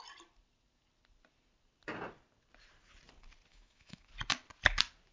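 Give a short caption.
Playing cards being handled and dealt onto a small wooden table.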